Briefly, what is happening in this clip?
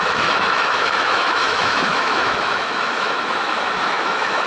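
Whitewater rapid rushing steadily, heard up close from an action camera riding at water level through the rapid.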